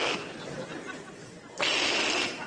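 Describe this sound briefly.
Large theatre audience laughing and applauding after a punchline, in several surges that rise and drop away.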